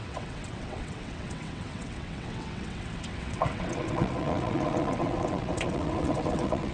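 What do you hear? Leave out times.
Steady rain with scattered drips on the platform roof.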